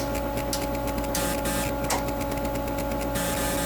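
Irregular sharp clicks from the selector knobs and switches of bench test equipment being turned, with short rustling between them, over a steady faint electrical hum.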